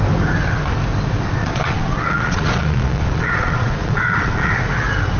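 A crow cawing several times in the background, in short harsh calls, with two sharp computer clicks about one and a half and two and a half seconds in.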